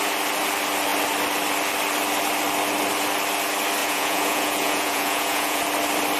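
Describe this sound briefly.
Powered parachute's engine running steadily at one pitch in flight, with a broad hiss of rushing air over it.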